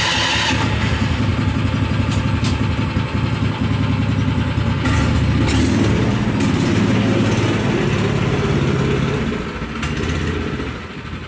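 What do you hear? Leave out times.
Air-cooled 7-horsepower engine of a Snowdog Compact tracked snow machine running.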